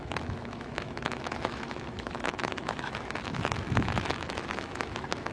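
Heavy rain pattering on an umbrella rigged over the camera, with irregular sharp drops. Under it runs a low rumble of Amtrak bilevel passenger cars rolling slowly past.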